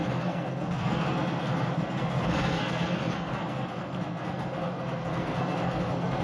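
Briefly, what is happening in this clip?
Kawasaki JS440 jet ski's 440 two-stroke twin engine running.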